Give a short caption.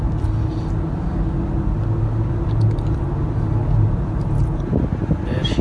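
Steady low rumble of engine and road noise inside a moving car's cabin, with a faint hum running through it.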